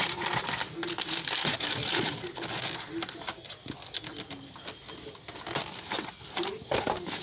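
Rustling and crinkling of a cardboard box and its packing as hands open the flaps and handle the contents, with scattered light clicks and knocks.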